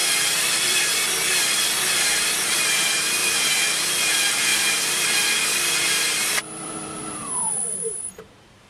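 Sandpaper rasping against a spalted ash bowl spinning on a wood lathe, over the lathe motor's steady whine. A couple of seconds before the end the sanding stops abruptly and the motor's whine falls in pitch as the lathe spins down to a stop.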